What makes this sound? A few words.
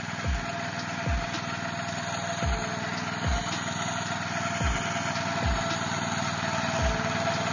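walk-behind tractor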